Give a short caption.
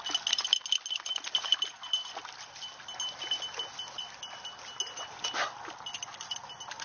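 Dogs splashing in shallow water and rustling through reeds, with a light metallic jingling like small bells or collar tags.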